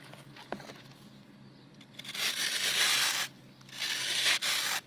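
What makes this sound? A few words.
dirt scraping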